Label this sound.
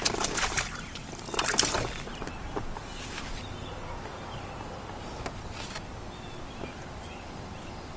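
fish splashing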